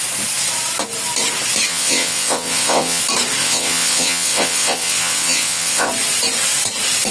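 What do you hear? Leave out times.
Diced meat and onions sizzling in hot oil in a wok.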